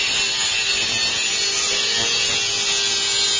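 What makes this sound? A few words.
angle grinder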